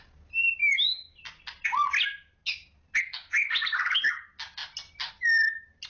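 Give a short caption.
White-rumped shama singing loudly in bursts of fast, varied phrases.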